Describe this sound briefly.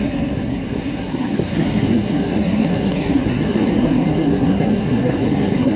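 Diesel engine of a JCB 3DX backhoe loader running under load as the backhoe digs.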